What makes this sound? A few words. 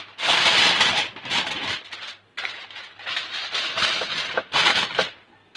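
aluminium foil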